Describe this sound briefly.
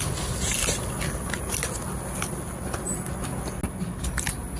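Thin plastic bag crinkling and rustling as a macaque rummages in it for snack sticks, with scattered clicks and crackles.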